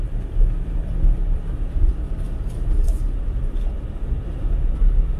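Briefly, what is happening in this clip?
Jeep Wrangler driving over a rough gravel and rock track, heard from inside the cab: the engine running low under heavy tyre and road noise, with a few sharp knocks from the uneven surface.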